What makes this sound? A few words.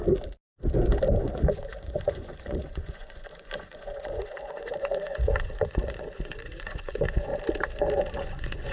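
water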